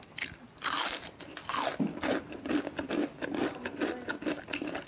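Crispy fried chicken being bitten and chewed close to the microphone: one loud crunch about a second in, then a run of smaller irregular crunches.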